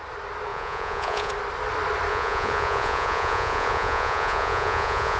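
Indoor range's motorized target carrier running along its overhead track, a steady mechanical running noise with a held hum that slowly grows louder as the paper target is brought back to the shooting booth. A single sharp knock near the end.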